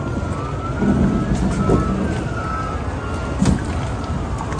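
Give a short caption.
A distant emergency-vehicle siren wailing.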